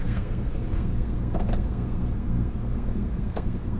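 A steady low hum with a few short, light clicks: one right at the start, a pair about one and a half seconds in, and one more about three and a half seconds in.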